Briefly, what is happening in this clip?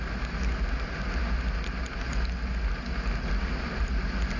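Triumph Tiger 955i three-cylinder motorcycle riding steadily along a gravel road, heard as continuous wind buffeting on the microphone mixed with engine noise and the tyres on loose gravel.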